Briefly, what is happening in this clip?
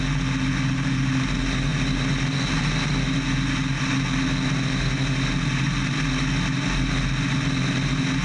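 Small airplane's engine and propeller droning steadily in cruising flight, heard from a camera mounted on the aircraft, with a constant rush of air over the microphone.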